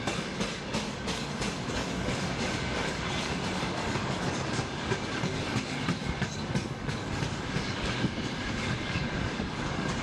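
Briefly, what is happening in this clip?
Freight train of loaded container flat wagons rolling past at speed: a steady rumble of steel wheels on the rails.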